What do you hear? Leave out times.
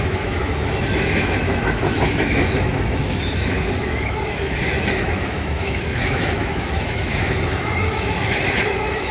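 Intermodal freight train's double-stack well cars and trailer flatcars rolling past at speed close by: the steady, loud noise of steel wheels running on the rails.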